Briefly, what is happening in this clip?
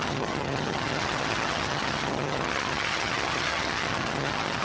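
Steady, loud wind noise on the microphone of a camera mounted on a moving motorcycle, with the motorcycle's engine running underneath.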